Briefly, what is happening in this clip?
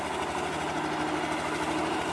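Ursus 1201 tractor's six-cylinder diesel engine running steadily as its front loader pushes a pile of hay.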